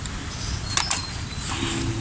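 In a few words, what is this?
fuel pump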